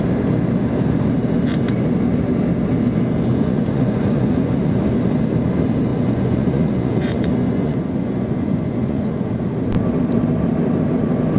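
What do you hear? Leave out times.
Steady cabin roar of an Embraer ERJ-145 regional jet in flight: the rear-mounted Rolls-Royce AE 3007 turbofans and airflow, with a faint steady high whine over the roar.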